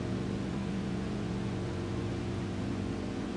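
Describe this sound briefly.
Steady electrical mains hum, a stack of even unchanging tones, under a layer of hiss on the sound track of an archive TV recording with audio faults.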